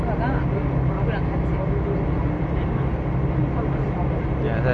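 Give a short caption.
Ferry engine running with a steady low drone throughout, under the chatter of a crowd of passengers on deck.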